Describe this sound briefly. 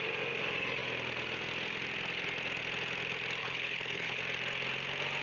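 Case 1816 skid steer loader's engine running steadily while the machine drives about and works its loader bucket.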